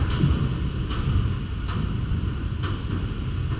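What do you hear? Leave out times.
Combat robots banging inside an enclosed arena.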